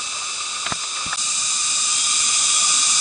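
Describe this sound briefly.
Steady high-pitched chorus of forest insects.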